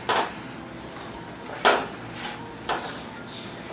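Wooden spatula stirring and scraping fried idli pieces in thick sauce in a non-stick frying pan, with three short scrapes about a second apart, the middle one loudest.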